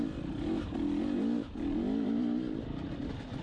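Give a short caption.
Gas Gas EC 250 two-stroke enduro bike engine revving hard as it is ridden off-road. The pitch rises and falls continually with the throttle, with brief dips where the throttle is closed.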